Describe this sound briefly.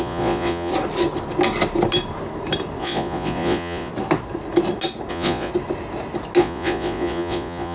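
Aluminium DRO scale and bracket being handled and fitted against a mini mill's metal table.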